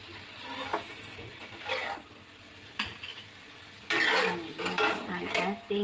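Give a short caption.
Metal spatula scraping and knocking against a stainless steel wok as eggplant and minced pork are stir-fried, over a faint steady sizzle.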